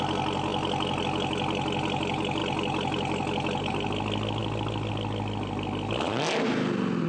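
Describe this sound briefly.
Dodge Charger SRT Hellcat Redeye's supercharged 6.2-litre Hemi V8 idling steadily through its exhaust.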